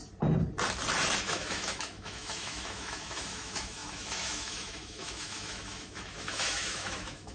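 Salt, ground pepper and garlic being tipped into a salt container: a knock about half a second in, then a long dry, grainy rustle of the seasoning pouring in, with louder clatter of the containers being handled near the end.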